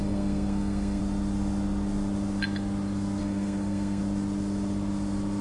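Busbar punching machine's hydraulic pump motor running with a steady hum between punch strokes, with one faint click about halfway through.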